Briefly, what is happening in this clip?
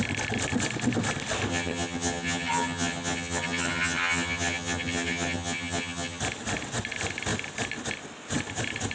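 A carrot being grated on a flat stainless-steel hand grater.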